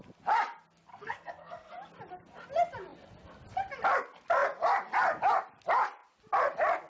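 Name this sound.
dog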